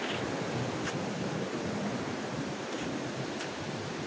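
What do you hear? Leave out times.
Steady rush of a shallow forest river flowing over its rocky bed, with a few faint ticks.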